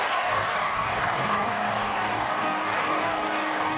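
Large theatre audience applauding steadily.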